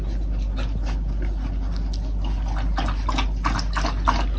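Four-week-old Australian Shepherd puppies scuffling and chewing at play, faint throughout, with a run of small clicks and scratchy rustles in the second half.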